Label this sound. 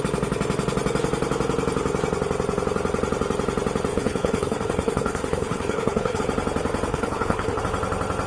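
air compressor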